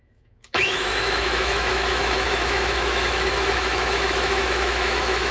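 A small Ninja food processor's motor clicks on about a second in and runs at a steady speed, blending a batch of garlic scape pesto smooth.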